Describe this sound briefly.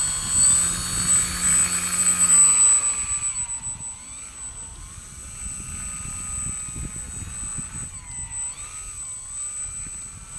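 Electric motor and propeller of a small EPP foam 3D aerobatic RC plane, its whine rising and falling in pitch as the throttle changes.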